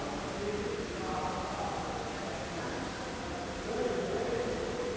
Soundscapes > Indoors
Bathhouse interior 1
Interior ambiance of the Hot Springs Bathhouse in Hot Springs, AR, USA. Voices can be heard but are unintelligible. Field recording. An Olympus LS-11 linear PCM recorder was used to record this 16-bit field audio recording.
ambiance, bathhouse, bathing, echo, field, flowing, interior, recording, water